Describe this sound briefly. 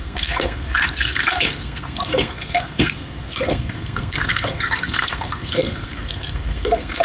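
Water sloshing, splashing and dripping in a plastic basin as a plucked chicken is rinsed by hand, with a hose trickling water into the basin. The splashes come in irregular short bursts.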